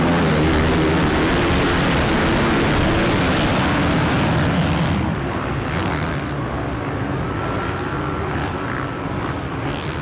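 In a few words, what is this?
dirt bike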